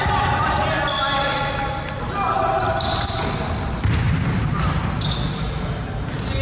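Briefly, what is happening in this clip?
A basketball bouncing on a wooden gym floor during play, with players' voices calling out at intervals, echoing in a large indoor hall.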